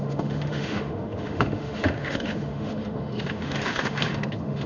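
Close-up eating sounds: chewing and crunching of a bacon burger, with a few sharp clicks and smacks and a busier stretch of crunching a little under four seconds in, over a steady low hum.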